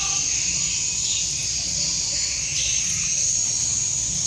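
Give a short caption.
Outdoor ambience: a steady high-pitched insect chorus, with scattered short bird chirps and a low rumble underneath.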